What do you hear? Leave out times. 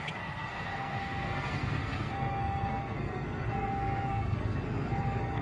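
Passenger train, the Sawunggalih, hauled by a diesel locomotive, rumbling up and passing at speed.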